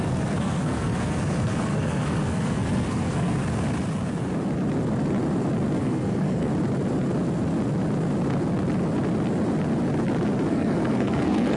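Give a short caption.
Steady drone of an aircraft in flight, heard from on board.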